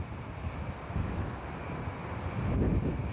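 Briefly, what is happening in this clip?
Wind buffeting an outdoor microphone.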